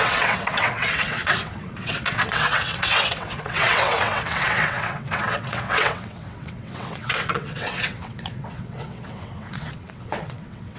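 Hooked soft steel wire being worked inside a hollow molded carbon sailplane wing panel to fish out a servo wire: irregular scraping, rattling and small knocks, busier in the first half and again near the end, over a low steady hum.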